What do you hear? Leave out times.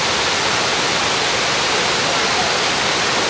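Fast water rushing and splashing over boulders in a rocky stream's white-water rapids: a steady, unbroken rush.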